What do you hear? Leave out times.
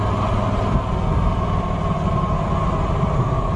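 Cruiser motorcycle's engine running on the road, its pitch rising and falling several times as it accelerates and eases off, with wind noise over the microphone.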